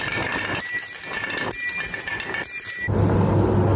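Glass marbles rolling over a wooden wave-track marble run, with bright clinks and ringing as the marbles knock together, three times in the middle. About three seconds in, the sound changes to a steady low hum with rustling.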